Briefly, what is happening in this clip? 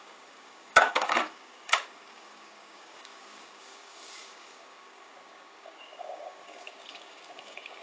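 Metal and plastic clinks and knocks as a small espresso machine's filter holder is taken off, handled and locked back in, and a glass jug is set under the spout.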